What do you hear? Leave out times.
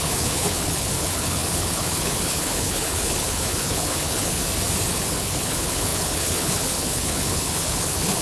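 Steady rushing hiss of a robotic paint spray booth: robot spray guns spraying paint amid the booth's airflow, over a low machine hum.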